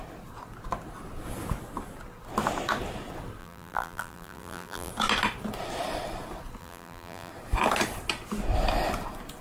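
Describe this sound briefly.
A circuit board being pried and worked loose from a scooter battery pack's plastic housing with hands and a screwdriver: irregular clicks, knocks and scrapes of plastic, wires and tool.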